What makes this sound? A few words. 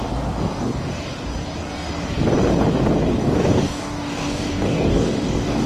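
airplane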